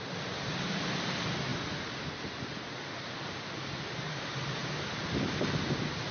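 Hurricane wind and heavy rain, a steady rush of noise that swells in gusts, with wind buffeting the phone's microphone about five to six seconds in.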